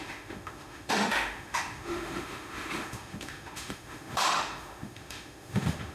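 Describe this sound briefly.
A string of irregular knocks and scrapes from a mop and its handle being handled on a hardwood floor.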